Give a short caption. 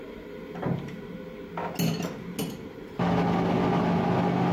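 A few light metallic clicks and knocks.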